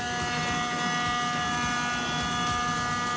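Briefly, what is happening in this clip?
Silvercrest cordless handheld wet-and-dry vacuum cleaner running steadily, its small motor giving an even whine, as it sucks coarse cat litter off a tiled floor.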